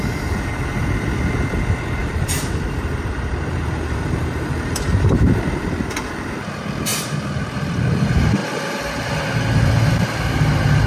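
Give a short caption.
Farm tractor engine running as it pulls a slurry tanker across the field, growing louder as it comes closer.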